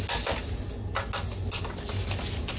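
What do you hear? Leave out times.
Scattered clicks and taps of a hand screwdriver turning out the projector lamp module's retaining screws, and the plastic lamp housing knocking as it is pried out, with one louder click late on. A steady low hum runs underneath.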